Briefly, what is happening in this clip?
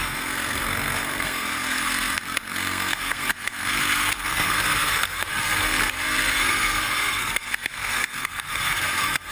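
Quad (ATV) engine running under way, its pitch rising and falling with the throttle. Heavy wind buffeting on a helmet-mounted camera and frequent short crackles and knocks from the rough track run through it.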